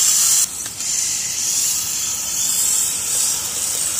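Steady hiss of heavy rain on wet pavement, louder at first and dropping suddenly to a softer hiss under half a second in.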